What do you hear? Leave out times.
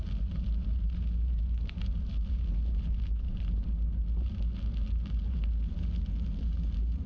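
Loud, steady low rumble of wind on the microphone of a moving bicycle, with rolling tyre noise from the ride.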